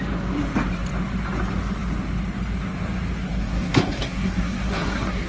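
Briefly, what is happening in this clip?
Hitachi UH081 hydraulic excavator's diesel engine running steadily as it digs and swings loads of soft sand.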